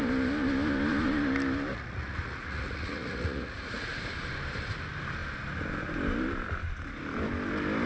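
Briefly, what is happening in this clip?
300cc two-stroke enduro motorcycle being ridden, its engine revving up and falling back again and again as the throttle is opened and closed.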